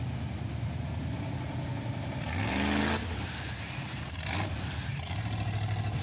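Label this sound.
truck engine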